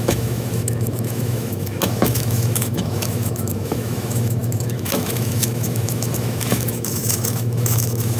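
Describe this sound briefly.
Thin tissue paper rustling and crinkling as it is handled and laid onto a cardboard card, with a few sharp clicks over a steady low hum.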